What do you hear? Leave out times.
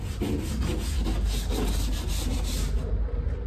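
Rubber-gloved hand scrubbing a painted baseboard by hand: a scratchy rubbing sound that runs nearly throughout, broken by several short pauses.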